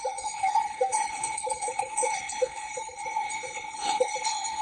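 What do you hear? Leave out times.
Many sheep bells clanking and jingling on a grazing flock, a continuous irregular jangle of overlapping metal bell tones.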